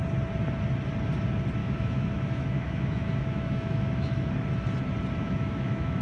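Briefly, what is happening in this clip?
Cabin noise inside a Boeing 787-9 Dreamliner climbing after takeoff: the steady low rumble of its GEnx-1B engines and the airflow, with a steady hum over it.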